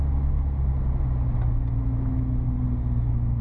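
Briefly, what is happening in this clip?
Car engine humming at a steady cruise, with road and tyre noise, heard from inside the cabin.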